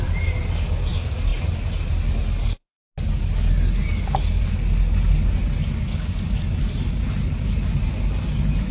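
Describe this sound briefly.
Outdoor ambience: a steady low rumble under high, evenly pulsed insect chirping in short runs, with a few faint short chirps.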